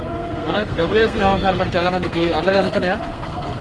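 Speech: a voice talking more quietly than the speech around it, with street traffic noise underneath.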